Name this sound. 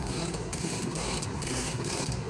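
slotting machine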